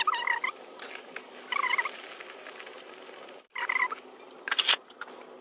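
Short chirping animal calls, three of them, each a quick pair of notes, over the faint steady sizzle of oil frying in an iron wok. A brief noisy rush comes about four and a half seconds in.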